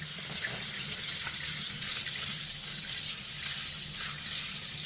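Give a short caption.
Kitchen tap running steadily into a stainless-steel sink while hands rub and rinse water spinach in a plastic colander, with small knocks of the handling.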